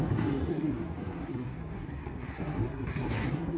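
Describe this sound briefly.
Low, steady rumble of diesel locomotive engines.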